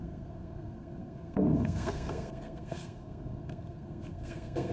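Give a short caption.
Handling noise on a wooden table as a battery pack and multimeter probes are moved.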